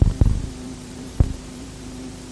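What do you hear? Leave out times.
Steady electrical hum with an even tone, broken by irregular clusters of low thumps and rumbles.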